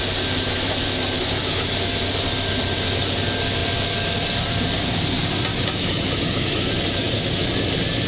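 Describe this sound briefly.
International Harvester 1460 Axial-Flow combine running steadily while harvesting corn: engine, threshing rotor and corn head making a constant mechanical din with a low hum.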